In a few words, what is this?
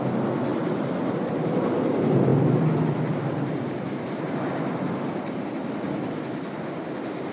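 vehicle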